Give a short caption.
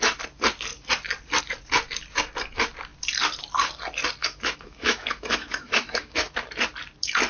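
A person chewing a mouthful of food close to the microphone.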